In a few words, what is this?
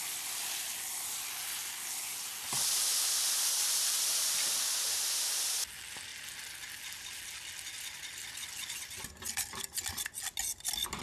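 caramel sauce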